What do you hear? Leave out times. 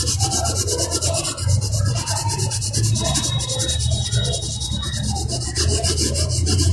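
Pencil shading on paper: faint, irregular scratchy strokes as graphite is scribbled back and forth across the sheet, over a low steady hum.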